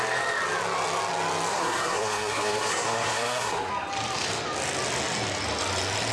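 Demolition derby trucks' engines running loud and revving, the pitch rising and falling, with a change in the sound about three and a half seconds in as two trucks push against each other.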